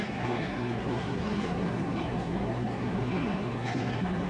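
A steady low hum made of several fixed tones, like a fan or appliance running, unchanging throughout.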